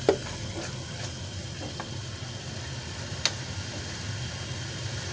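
Thick tomato chutney sizzling as it is fried on a high flame and stirred with a spoon. A few sharp clicks of the spoon against the pan sound over a steady low rumble.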